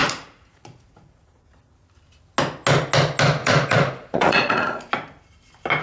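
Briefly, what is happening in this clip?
Mallet striking a chisel to chop out the waste between dovetails in a board's end. The sharp wooden knocks come in quick bursts of three to six strikes, separated by short pauses.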